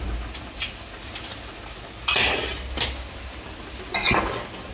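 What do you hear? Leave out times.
Kitchen utensils (plastic measuring cups and a fork) knocking and scraping against a stainless steel pot while cooking water is scooped out of the boiled noodles: a handful of separate clinks and short rattles.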